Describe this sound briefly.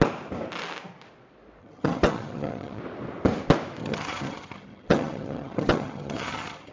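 Ardi Mad Fire Box 100-shot, 30 mm-calibre fireworks cake firing.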